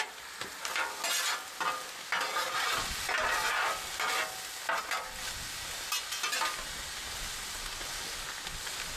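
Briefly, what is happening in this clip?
Master Chef propane flat-top griddle: a few sharp clicks of the igniter.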